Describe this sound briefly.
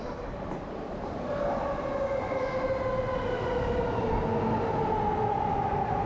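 Chuo-Sobu Line electric commuter train pulling into the platform. Its motors give an electric whine that slides slowly down in pitch as the train brakes, over the rumble of the wheels.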